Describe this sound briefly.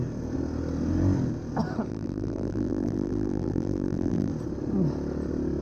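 Yamaha Serow 225 trail bike's single-cylinder four-stroke engine running under way, its revs rising and falling as the throttle is opened and closed on a rough dirt track.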